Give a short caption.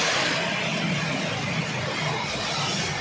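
Floodwater churning and splashing as vehicles drive through a waterlogged street, with engine hum underneath.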